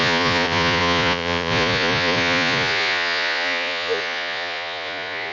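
Corded electric rotary hammer chiselling at a floor. It runs for about three seconds and is then released, and the motor winds down with a falling whine.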